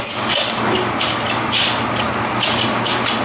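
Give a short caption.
A toddler handling plastic egg shakers by vertical blinds: irregular light clicks, knocks and short rattles.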